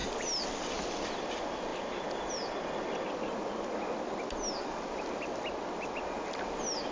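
Outdoor pond ambience: a small bird repeats a short, high, falling call about every two seconds over a steady background hiss.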